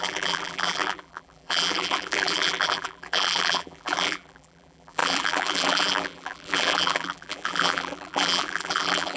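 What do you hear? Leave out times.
Empty glass bottles clinking and rattling against one another, heard at a distance, in irregular clusters of clinks with short pauses between them.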